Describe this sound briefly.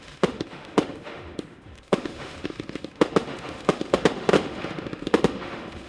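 Aerial fireworks shooting and bursting, with crackling stars.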